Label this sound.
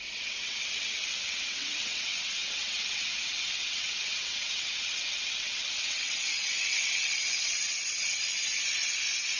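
hiss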